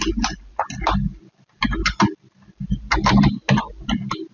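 Computer keyboard typing: faint, quick keystrokes in irregular little runs.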